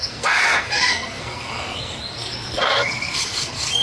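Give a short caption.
Blue-headed parrot calling.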